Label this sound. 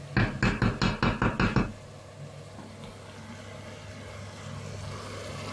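wooden spoon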